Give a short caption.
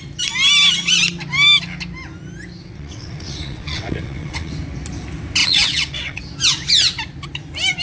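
Pet parrots, Indian ringneck parakeets and cockatiels, squawking in quick runs of short, high calls, pausing now and then.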